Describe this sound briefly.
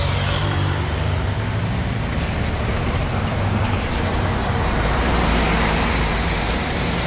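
Road traffic: a diesel city bus's engine pulling away and fading, with cars and a light truck passing at intervals.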